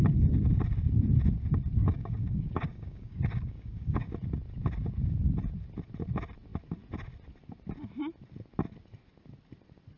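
Horse's hooves clopping along a grassy forest track over a low rumble on the head camera, the steps thinning out and the sound dropping after about six seconds as the horse slows to a halt.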